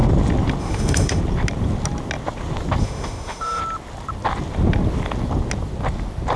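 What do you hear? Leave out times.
Wind rushing over the microphone of a paraglider pilot's camera in low flight.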